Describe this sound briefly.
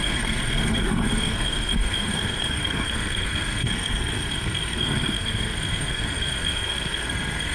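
City street traffic with pedestrians' voices in the background, heard from a bicycle-mounted camera.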